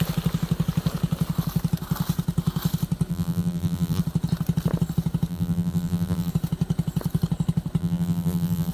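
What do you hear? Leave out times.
A small engine running steadily, a fast, even low pulsing that does not change.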